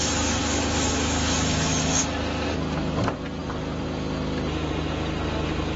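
Plasma cutter hissing as it cuts through the steel hull, stopping about two seconds in, over the steady hum of a diesel generator running. A single light knock follows about a second later.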